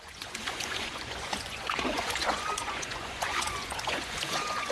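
Kayak paddles dipping into calm lagoon water, with gentle splashes and drips from the blades at each stroke.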